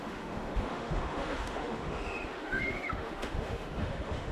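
Seaside beach ambience: wind buffeting the microphone over the wash of small waves in shallow water, with a few faint, distant voices.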